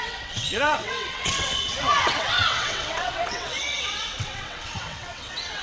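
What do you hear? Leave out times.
Busy volleyball gym ambience: volleyballs thudding against hands and the hardwood floor from several courts, with sneakers squeaking on the hardwood and overlapping voices of players and spectators in a large echoing hall.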